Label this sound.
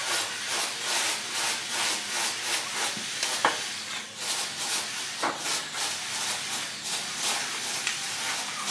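trowel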